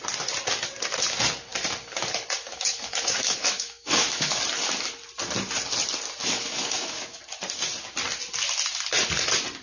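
Cashew nuts poured and rattling into plastic pouches, with plastic packaging crinkling: a dense stream of small clicks with two brief pauses.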